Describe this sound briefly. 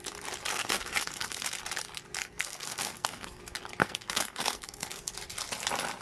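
A clear plastic bag of Lego bricks crinkling as it is handled and shaken out, with small plastic bricks clicking and clattering onto a tabletop.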